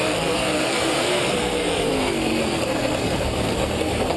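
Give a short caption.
Dirt late model race car's V8 engine at racing speed, heard from an onboard camera.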